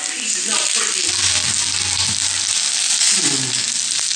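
Red bell pepper strips sizzling in a hot ridged grill pan, a steady hiss.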